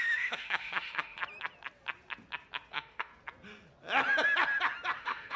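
A man laughing hard in a high-pitched cackle: a held squeal, then a long run of quick laughs at about five a second, rising to a second squealing peak about three and a half seconds in.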